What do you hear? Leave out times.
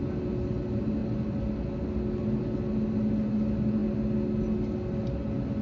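Airbus A320 cabin noise while taxiing: a steady hum over a low rumble from the engines at idle and the aircraft rolling.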